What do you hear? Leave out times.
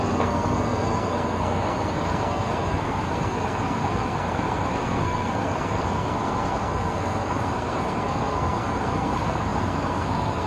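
Diesel railcar of the JR Shikoku Kiha 32 type standing with its engine idling: a steady rumble and hum.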